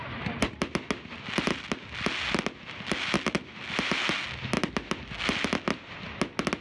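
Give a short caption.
Fireworks display.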